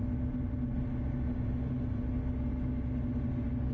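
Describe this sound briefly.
Bobcat mini excavator's diesel engine running steadily, heard from inside the open-door cab, with a steady drone and a heavy low rumble.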